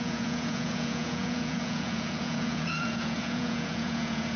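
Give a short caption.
Ditch Witch JT9 directional drill's engine running steadily under load as the drill pulls conduit back through the bore.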